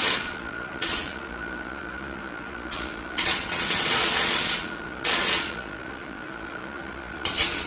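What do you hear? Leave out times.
Metalworking on a steel frame.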